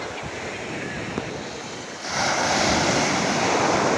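Sea surf breaking and washing onto a sandy beach, with a wave crashing louder about two seconds in.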